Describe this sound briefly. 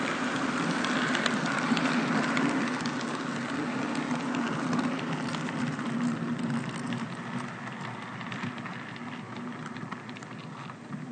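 Model train running along the track: the electric motors of two Class 57 model locomotives humming, with light clicking from the wheels on the rails.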